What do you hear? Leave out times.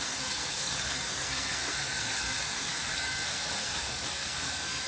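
A motor-driven vertical band saw runs steadily, its blade ripping lengthwise through a jackfruit-wood plank with a loud, continuous hiss over the motor's hum.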